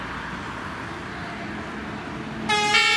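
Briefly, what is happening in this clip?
Road traffic passing.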